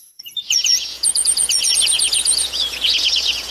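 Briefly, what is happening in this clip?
Small bird chirping in fast runs of short, high, sweeping notes.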